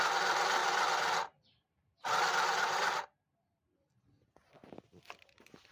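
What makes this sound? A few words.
sewing machine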